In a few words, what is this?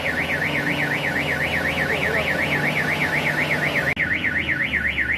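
car alarm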